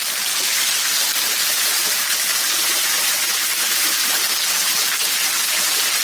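Water dripping and trickling in thin streams from an icicle-hung rock overhang, splashing steadily into a pool below as a dense patter of drops.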